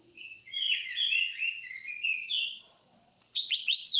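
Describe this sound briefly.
Cucak hijau (greater green leafbird) singing.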